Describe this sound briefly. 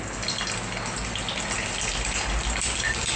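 Beignet dough frying in hot oil in a frying pan.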